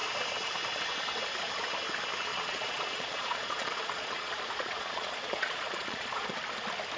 埔里鎮成功里, Taiwan - Cicada and stream sounds
Cicada and stream sounds
Zoom H2n MS+XY